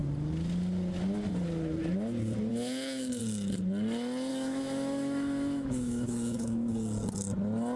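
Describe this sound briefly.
Mitsubishi Pajero rally car's engine revving hard and falling back again and again as it is driven through gear changes and slides on a dirt stage.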